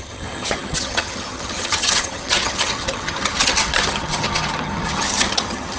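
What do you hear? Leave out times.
Baking paper crinkling and rustling as it is peeled off a large castella sponge cake, in a run of irregular small crackles. A few sharp knocks of metal bakeware on a steel worktop.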